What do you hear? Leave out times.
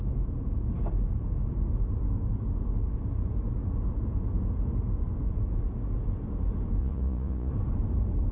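Steady road noise inside a moving car: a low rumble of tyres and engine at cruising speed.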